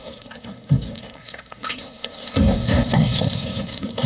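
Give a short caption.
Hollow clay building blocks being handled in a pickup's sand-covered bed: irregular knocks, clinks and scrapes as blocks are lifted out and set down.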